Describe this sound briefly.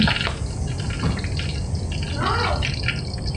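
Hot oil sizzling in a wok as fried mackerel is lifted out.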